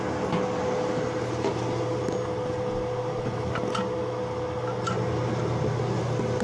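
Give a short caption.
Scattered light metal clicks and clinks from hand tools, a screwdriver and channel-lock pliers, working toilet tank bolts. They fall at irregular intervals over a steady low hum.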